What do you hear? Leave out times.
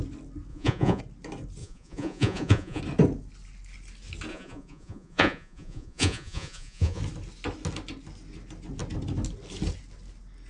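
Irregular knocks, clicks and scrapes of a brass remodel-kit shower valve body and its copper fittings being handled and pushed onto copper supply pipes inside the wall opening.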